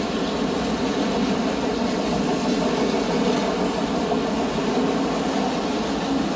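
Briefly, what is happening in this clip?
CPKC freight train rolling steadily past, with the continuous rumble and clatter of wheels on rail.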